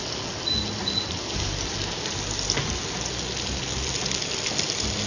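Whole button mushrooms sizzling in oil in a frying pan over high heat, a steady, even sizzle; they are browned and nearly done.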